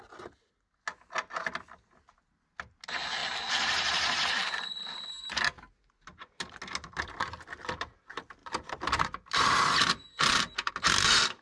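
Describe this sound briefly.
Porter-Cable cordless drill-driver running in short bursts as it drives M6 bolts through an oak spacer board, with sharp clicks and clatter of handling between runs.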